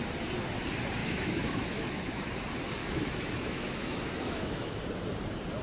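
Steady rushing noise of wind and floodwater.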